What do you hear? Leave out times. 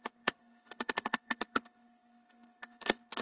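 Kitchen knife dicing red onion on a wooden cutting board: quick runs of sharp knocks as the blade strikes the board, in bursts with short pauses.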